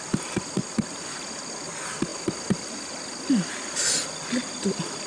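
Hand slapping the rind of a whole jackfruit: four quick hollow thumps, then three more about a second later. A steady high insect buzz runs underneath.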